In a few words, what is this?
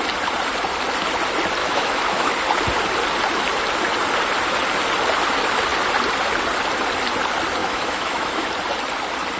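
running water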